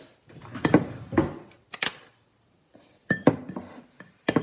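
Eggs being cracked into a glass mixing bowl: a series of separate sharp clinks and taps of eggshell and a spoon against the glass.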